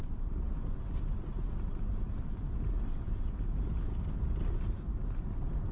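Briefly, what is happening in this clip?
Steady low rumble of a motorhome driving at road speed: engine and tyre noise heard from inside the cab.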